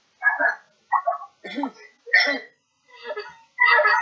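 A person's voice in about six short, separate vocal sounds with dead silence between them.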